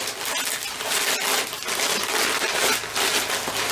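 Packaging crinkling and rustling in irregular bursts as a package is opened and handled by hand.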